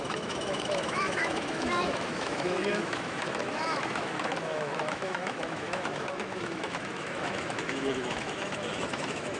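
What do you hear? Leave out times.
Crowd chatter in a large hall.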